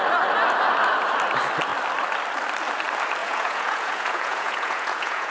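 Large audience applauding. It is loudest at the start and slowly dies away.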